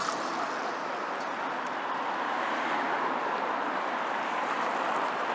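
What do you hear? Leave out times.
City street traffic noise: a steady rush of cars on the road.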